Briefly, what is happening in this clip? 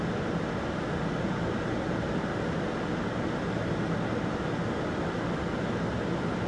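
Steady, even drone of a Kombi minibus engine idling, heard from inside the closed cabin.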